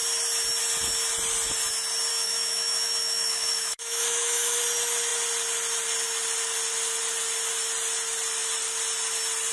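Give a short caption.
A small hammer striking a rusty steel screwdriver shaft laid across a sledgehammer head used as an anvil: two quick runs of sharp metal blows with a short pause between them.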